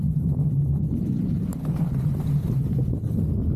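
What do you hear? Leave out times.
Wind buffeting the microphone of an Insta360 X3 action camera carried downhill at skiing speed: a loud, steady low rumble, with the hiss of skis carving through snow under it.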